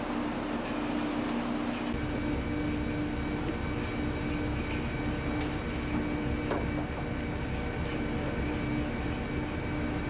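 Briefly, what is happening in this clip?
Potato transfer trailer and its tractor running steadily under load: a constant machine hum with conveyors carrying soil and potatoes, and a few short knocks.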